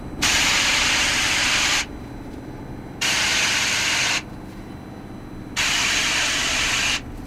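Steady white-noise hiss from a handheld sound source, switched on and off: three bursts of about a second and a half each, starting and stopping sharply, with short gaps between them.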